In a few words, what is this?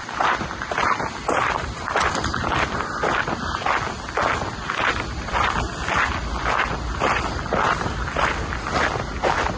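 footsteps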